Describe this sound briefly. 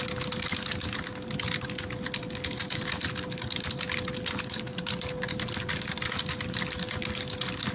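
Continuous typing on an Acer PC keyboard: a dense, uneven stream of key clicks, with a faint steady hum underneath.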